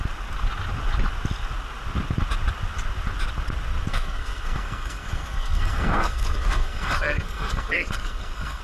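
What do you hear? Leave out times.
Footsteps and a dog's paws on a dirt trail strewn with dry leaves: irregular scuffs and knocks over the steady rush of a creek.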